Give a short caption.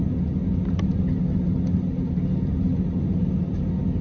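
Cabin noise inside an Airbus A350 on the ground: a steady low rumble and hum from its Rolls-Royce Trent XWB engines at low thrust.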